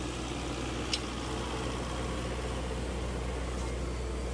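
Locomotive engine idling with a steady low hum while the train stands in the station; one short sharp click about a second in.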